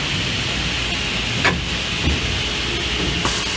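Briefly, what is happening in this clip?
Electric-motor-driven circular saw blade in an automated cutting machine, running steadily with a loud hissing cutting noise as it works through the material.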